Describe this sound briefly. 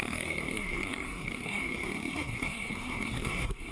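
Dirt bike engine running as the bike rides over a rough forest trail, with frequent knocks and rattles as it jolts over the bumps.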